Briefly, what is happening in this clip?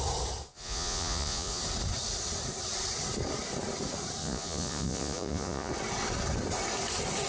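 Wind on the microphone outdoors, a steady low rumble.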